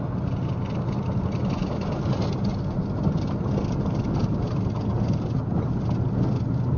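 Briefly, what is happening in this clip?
Pickup truck driving on a gravel road, heard from inside the cab: a steady low engine drone with tyre and road rumble.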